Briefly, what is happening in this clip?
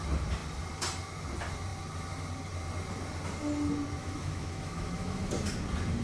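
Toyama Chiho Railway 14760-series electric train.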